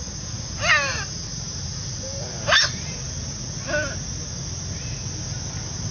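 Long-tailed macaque giving three short, descending calls a second or two apart, the second the loudest, over a steady high drone of insects.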